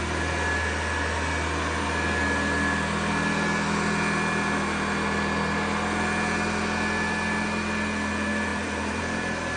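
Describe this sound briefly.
1960 Hoover Convertible Model 31 upright vacuum cleaner running steadily.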